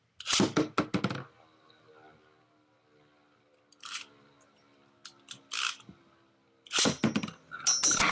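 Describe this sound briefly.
Intermittent clicks and clattering from Beyblade tops and launchers being handled.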